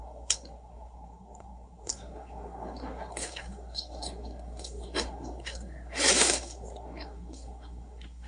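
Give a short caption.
A person chewing and eating food close to the microphone: wet mouth sounds and many small clicks.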